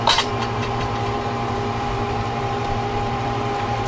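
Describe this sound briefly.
Metal wok spatula clinking and scraping against a steel wok in irregular strokes while stir-frying, over a steady background hum.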